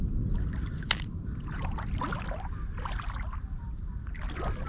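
Shallow water sloshing and trickling around legs wading through it, with one sharp click about a second in.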